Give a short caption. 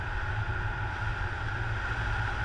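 A car driving steadily along a road: a continuous deep rumble of engine and tyres, with no sharp events.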